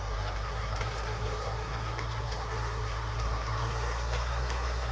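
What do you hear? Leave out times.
John Deere 6400 tractor's four-cylinder diesel engine running steadily while it drives an Alpego rotary harrow through the soil, growing louder as the tractor comes closer.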